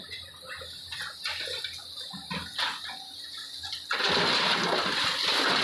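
Excavator loading broken stone into a tipper truck: a few scattered knocks and clatters, then about four seconds in a sudden loud rushing noise starts and holds.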